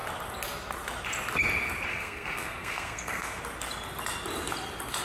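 Table tennis ball in a rally, clicking sharply off the paddles and the table about twice a second. The loudest hit comes about one and a half seconds in.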